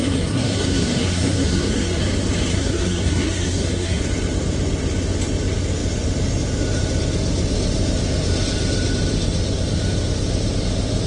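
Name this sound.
freight train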